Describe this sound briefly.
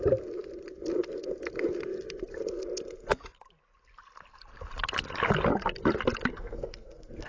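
Muffled underwater sound through an action camera's waterproof housing as the diver swims and handles a sea urchin: a steady low hum with scattered clicks and knocks.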